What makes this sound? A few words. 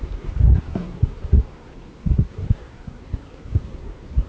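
plastic egg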